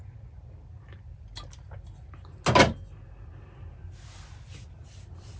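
A black insulated tumbler set down with one loud clunk about two and a half seconds in, over a low steady hum, with a few soft rustles after it.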